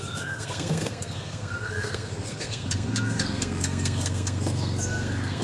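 A bamboo stick taps and pokes as it packs soil into a coir-lined wire frame, with a short repeated bird chirp every second or so. About three seconds in, a steady low engine hum starts and becomes the loudest sound.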